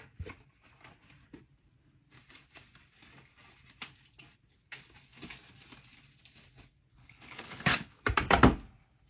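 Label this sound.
plastic wrap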